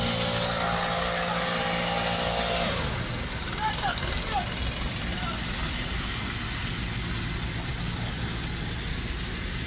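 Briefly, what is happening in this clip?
Diesel engine of a small wheel loader running steadily close by.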